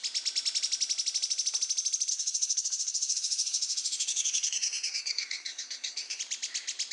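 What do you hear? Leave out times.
Sharp-tailed streamcreeper (João-porca, Lochmias nematura) singing: long, very fast, dry trills of high notes that run on almost without a break.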